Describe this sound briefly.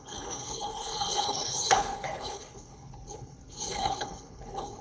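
Plastic Lego model sliding over a wooden tabletop, a rasping rub in three long strokes.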